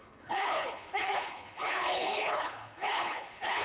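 Japanese high-school ōendan cheering squad shouting yells: five short, loud shouted calls in quick succession, the third held longer than the others.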